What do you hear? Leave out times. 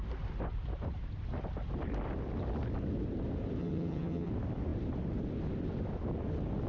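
Wind buffeting the microphone and water rushing and splashing past a Hobie Getaway beach catamaran under sail.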